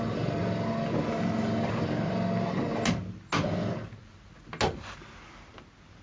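A small electric motor in the car's newly wired systems hums steadily, then stops a little over halfway with a sharp click; two more switch clicks follow.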